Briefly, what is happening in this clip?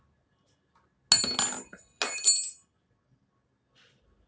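Loose steel parts clinking against the die holder of a manual LED bulb tikki-fitting hand press while the die is being changed. A few light clicks.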